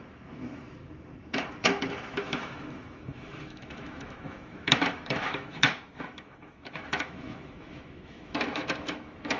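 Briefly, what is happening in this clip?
Screwdriver working the screws of a Griffin snare drum's metal snare mechanism, with scattered sharp metal clicks and small knocks as the hardware is loosened and handled.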